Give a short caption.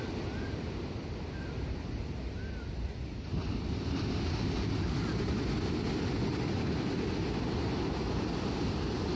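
Ocean surf washing up on a sandy beach in a steady rush, with wind rumbling on the microphone.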